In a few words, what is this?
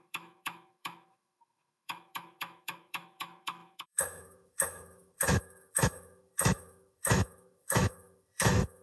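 hammer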